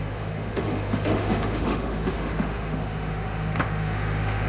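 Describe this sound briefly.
Compact utility tractor's diesel engine running at a steady speed while its backhoe digs.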